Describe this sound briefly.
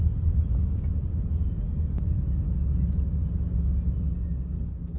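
Steady low rumble inside a coach bus standing with its engine idling.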